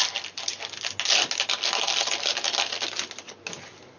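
Foil wrapper of a Yu-Gi-Oh! booster pack crinkling as it is torn open, a dense run of crackles that is loudest about a second in and dies away after about three and a half seconds.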